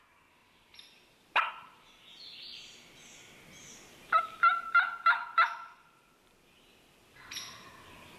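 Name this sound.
turkey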